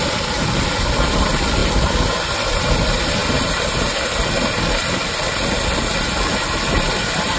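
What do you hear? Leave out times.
Vehicle engine running steadily after starting up.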